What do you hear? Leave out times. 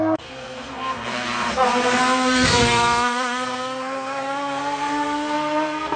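Hill-climb race cars passing one after another at full throttle, engines revving up and changing gear.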